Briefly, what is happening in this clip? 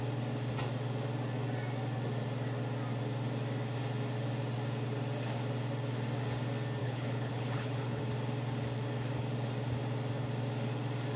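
Steady low hum of a small electric motor, with a couple of faint clicks.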